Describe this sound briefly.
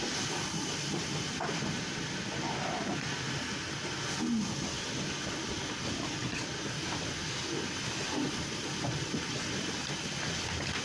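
Steady low hiss of room tone, with scattered faint clicks and taps.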